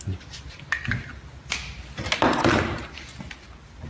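Handheld stun guns being handled and switched: scattered sharp clicks, with a short, louder cluster of clicks and knocks about two and a half seconds in.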